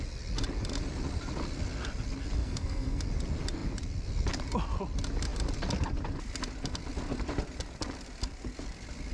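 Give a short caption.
Giant Reign full-suspension mountain bike descending a rough downhill trail at speed. A steady rumble of wind on the microphone and tyres on dirt runs under dense, irregular rattles and knocks from the bike over rocks and roots.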